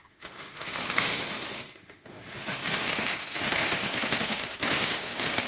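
All-Bran sticks poured from the packet into a white ceramic bowl: a dense rattle of many small dry clicks that builds up about halfway through.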